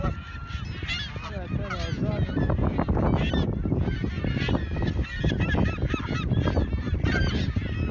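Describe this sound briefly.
A flock of Canada geese honking, with many overlapping short calls from the surrounding waterfowl and gulls. A loud low rumble of wind on the microphone rises and falls underneath.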